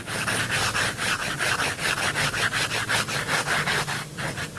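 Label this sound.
pencil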